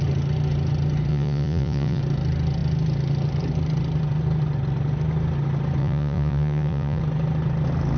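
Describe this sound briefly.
Antique outboard motor pushing a small aluminum boat, running at a steady cruising speed with an even, unchanging low engine note.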